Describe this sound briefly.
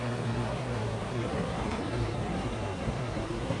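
Rushing, churning water of a hydroelectric dam's generator discharge, loud and unbroken, with a steady low hum beneath it.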